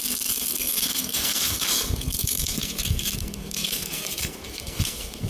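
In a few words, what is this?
palm fronds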